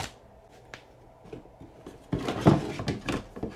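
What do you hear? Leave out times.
Hands rummaging inside a cardboard box, with plastic toy parts and cardboard knocking and rustling in a run of sharp clicks.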